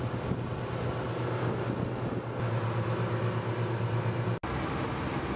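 Twin 200-horsepower outboard motors pushing a fishing boat at speed: a steady engine drone mixed with wind buffeting the microphone and rushing water. The sound drops out for an instant about four and a half seconds in.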